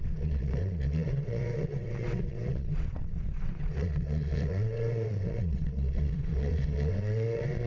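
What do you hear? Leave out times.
Racing jet ski's engine running hard from close up. Its pitch rises and falls again and again as the throttle is opened and eased through the turns.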